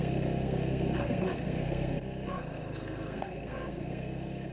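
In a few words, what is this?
tractor engine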